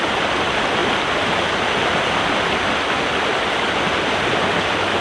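Shallow stream running and splashing over rocks, a steady rush of water.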